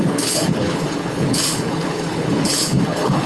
Tamworth train station. Heater#1
Vibrating heater above the door in train station waiting room.
1 February 2010, ~00:00